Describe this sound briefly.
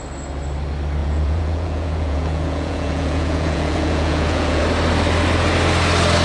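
KiHa 40 single-car diesel railcar pulling away.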